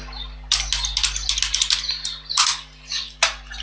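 Typing on a computer keyboard: a quick run of keystrokes, the loudest about two and a half seconds in.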